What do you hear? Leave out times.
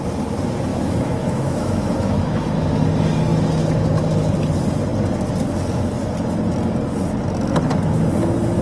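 Car driving slowly along a street, heard from inside: steady engine hum and tyre rumble on the road.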